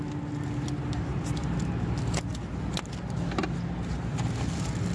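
A steady low engine-like hum, with a few sharp clicks and light rattles between about two and a half and three and a half seconds in.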